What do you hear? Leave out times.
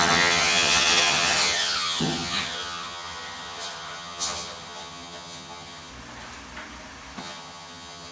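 Electric miter saw: the blade's whine falls away as it spins down after a cut.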